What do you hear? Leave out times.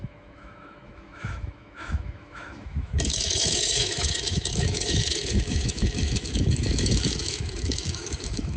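Roasted, skinned peanuts poured from a plastic basket into a small plastic blender jar.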